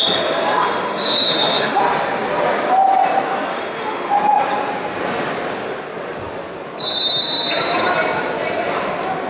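Wrestling shoes squeaking on the mat in three short, high squeaks, the longest and loudest near the end. Brief voices call out in between, in a large hall.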